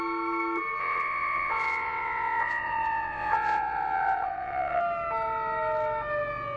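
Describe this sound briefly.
Fire engine sirens on an emergency run: a two-tone hi-lo siren alternating between two pitches, over a held tone that slowly slides down in pitch.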